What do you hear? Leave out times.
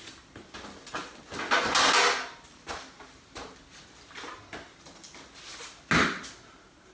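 Rubber balls thrown at a small wall-mounted hoop, thudding against the backboard and cabinets and bouncing on the floor: a few separate sharp thumps.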